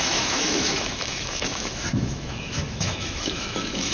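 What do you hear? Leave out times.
Dry play sand poured from a glass mason jar into the gap between two nested terracotta pots.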